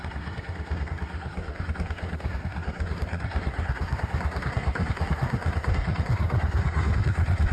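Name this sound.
motorcycle engine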